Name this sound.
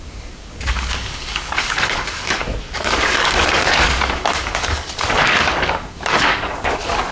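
paper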